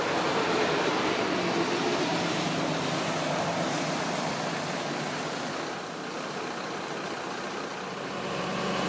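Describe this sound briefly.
Steady street noise of road traffic.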